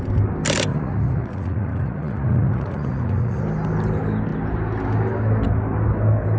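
Second World War fighter's V12 piston engine droning steadily, with a sharp click about half a second in.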